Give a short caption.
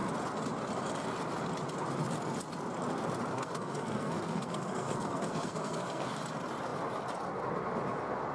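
Miniature railway train passing close by: a steady hum as it draws near, growing into the running noise of the passenger coaches with their wheels clicking over the rail joints.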